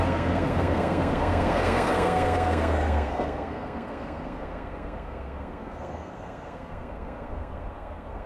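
Diesel railcar of the KANPACHI/ICHIROKU sightseeing train (converted KiHa 47) running with a deep engine hum. About three seconds in, the hum drops away and a fainter rumble goes on, with a high whine falling in pitch around that point.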